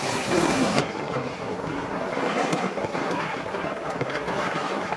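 Helicopter in flight overhead: a steady rush of rotor and engine noise, with wind buffeting the microphone.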